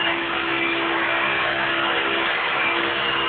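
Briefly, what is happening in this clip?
Esky Honey Bee King 2 belt-driven collective-pitch electric RC helicopter in flight: a steady hum and whir of the motor, belt-driven tail and rotors at an even pitch.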